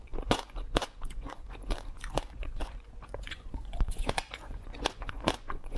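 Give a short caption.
Close-miked biting into hard frozen ice cream and chewing it.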